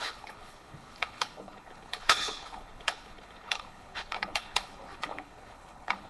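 Hand-operated ratcheting tube bender being worked through a bend on aluminum tubing: the ratchet and pawl give sharp metallic clicks and clanks at an irregular pace of about two a second as the lever is pumped.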